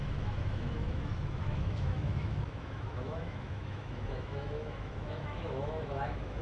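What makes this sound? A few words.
background noise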